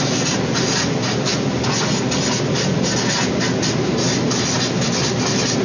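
Marker pen writing on a flip-chart pad: a quick, uneven run of short, faint scratchy strokes as words are written.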